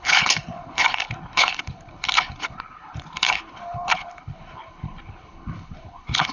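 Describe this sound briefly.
A kitchen knife chopping green chili peppers on a wooden cutting board.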